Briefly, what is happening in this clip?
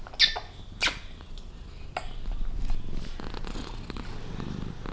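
Domestic cat purring steadily while asleep, a low continuous rumble, with a few brief clicks over it.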